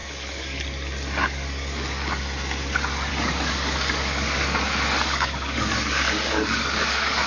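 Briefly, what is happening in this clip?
Hydro-excavation vacuum truck running: a steady engine and blower drone under the rushing hiss of the high-pressure water jet and suction hose.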